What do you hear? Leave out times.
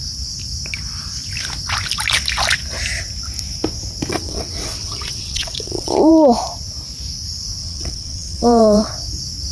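Hands and bare feet squelching and splashing in muddy shallow water, in scattered bursts, over a steady high drone of insects.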